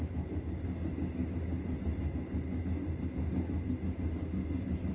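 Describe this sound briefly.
Train running along the track, a continuous steady rumble of wheels on rails.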